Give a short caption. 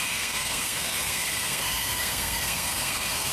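Steady outdoor background noise: an even hiss, strongest in the upper range.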